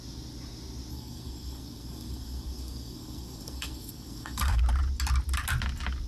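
Lipstick tubes being handled, with a quick run of sharp plastic clicks and light knocks about two-thirds of the way in, some heavier thuds among them. A steady low hum sits underneath.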